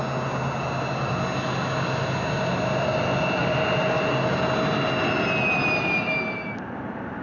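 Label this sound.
jet engine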